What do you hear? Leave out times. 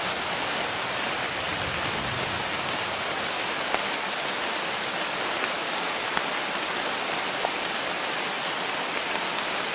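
Heavy rain pouring steadily, a dense even hiss.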